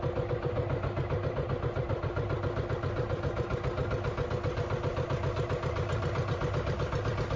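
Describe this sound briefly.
Small outrigger boat's engine running steadily under way while trolling, with a fast, even chug.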